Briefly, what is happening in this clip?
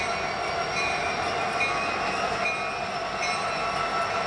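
Slow-moving freight train led by Union Pacific SD70ACe diesel locomotives: a steady locomotive rumble with the wheels squealing in several thin, drawn-out tones against the rails.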